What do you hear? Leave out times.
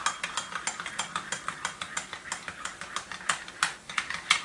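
Metal teaspoon clinking rapidly against a ceramic mug while black coffee is poured in and stirred, the pitch of the filling mug rising as it fills.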